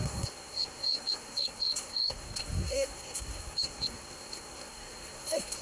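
Dog whining softly: a string of short, high squeaks in the first half, then a couple of lower whimpers, one falling in pitch near the end.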